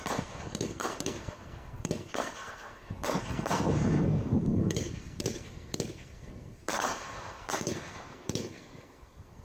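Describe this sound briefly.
A 200-shot consumer firework cake firing in quick succession.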